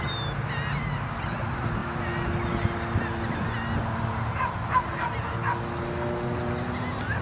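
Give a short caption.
A radio-control model airplane's engine drones faintly overhead.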